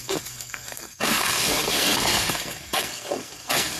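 Oil palm fronds rasping and rustling as a long-handled pole sickle (egrek) cuts into the palm's crown: a noisy stretch of about a second and a half starting about a second in, then two sharp knocks near the end.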